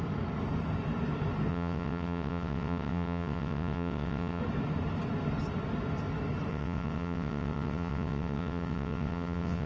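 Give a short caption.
Cessna Citation XLS's twin Pratt & Whitney PW545B turbofans at idle, heard from inside the cabin: a steady low drone with faint whining tones above it.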